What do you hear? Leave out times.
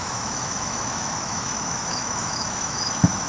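Insects trilling, one steady high-pitched note without a break.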